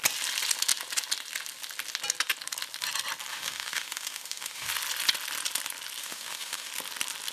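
Two eggs frying in hot lard in a cast iron skillet, sizzling steadily with many small sharp crackles and pops of spattering fat.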